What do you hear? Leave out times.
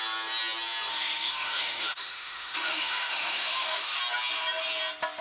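Angle grinder grinding a metal bicycle frame. Its motor whine sinks and recovers as the disc bites.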